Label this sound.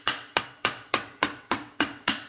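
hammer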